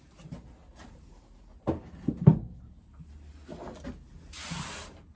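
A chainsaw being set down on a wooden workbench, with several knocks about one and a half seconds in, then lighter handling knocks as the parts are picked up. Two short scraping rubs follow near the end.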